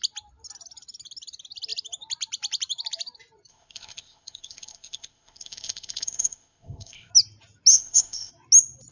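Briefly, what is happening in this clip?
Male scarlet-headed flowerpecker calling.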